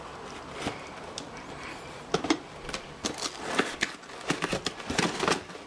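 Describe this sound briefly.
Knife slitting the packing tape on a cardboard shipping box, with scraping and rustling of the cardboard and a few sharp knocks as the box is handled.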